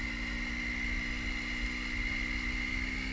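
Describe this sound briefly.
Triumph Tiger 800 XC's three-cylinder engine running at a steady, low speed.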